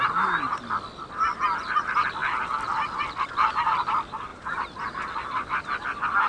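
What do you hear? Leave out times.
A flock of wild geese honking, many short calls overlapping in a continuous chatter.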